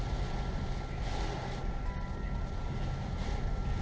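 Interior of a car driving in heavy rain: steady road and engine rumble with rain on the car and the windshield wipers sweeping.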